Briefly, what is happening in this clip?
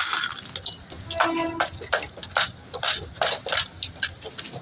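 Pigeons pecking grain in their cage, a dense run of small irregular taps.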